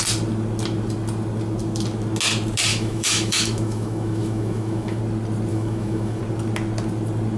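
Four brief scratchy handling sounds in quick succession, about two seconds in, from pulling the taped display cable up off the back of a laptop screen, over a steady low hum.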